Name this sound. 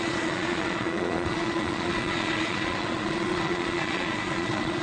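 vacuum cleaner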